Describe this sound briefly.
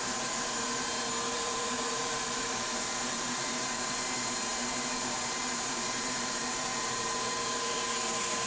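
Lego model steam engine with Brown valve gear running: a steady motor-like whir with the clatter of the plastic crosshead, rods and flywheel turning.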